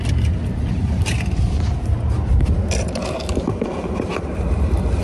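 A phone being handled and set down behind a car's steering wheel: a few rubs and sharp knocks in the middle, over the car's steady low rumble.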